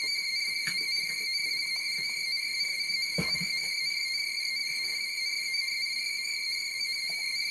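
NAVTEX marine broadcast data signal from an SSB radio tuned to 518 kHz: a steady, high data tone that is being decoded cleanly into text. A few faint clicks and one soft knock come about halfway through.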